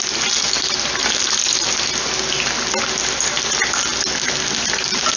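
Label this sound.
deep frying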